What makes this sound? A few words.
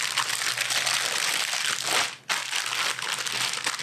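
plastic bag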